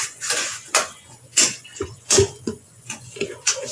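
Spatula scraping and knocking against a metal frying pan while stirring a thick tomato sauce: irregular sharp clicks and scrapes, about two a second.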